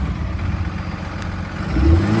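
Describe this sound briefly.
PACCAR six-cylinder diesel truck engine running at a raised speed, with a high whine that follows the engine speed.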